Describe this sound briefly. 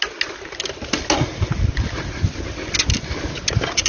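A bicycle being ridden over a bumpy dirt forest track.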